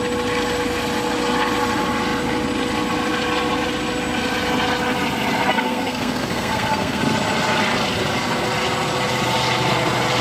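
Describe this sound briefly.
Eurocopter EC135 air ambulance helicopter flying overhead just after take-off.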